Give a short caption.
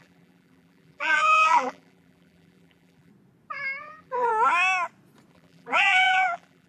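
A cat meowing over and over, about a dozen separate meows.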